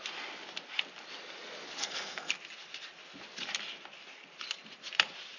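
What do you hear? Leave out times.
Chain wrench being fitted and drawn tight around an engine oil filter: scattered metal clicks and rattles.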